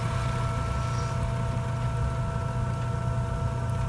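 Electric potter's wheel running steadily: a low motor hum with a faint steady whine.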